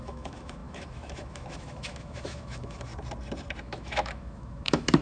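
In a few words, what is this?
plastic housing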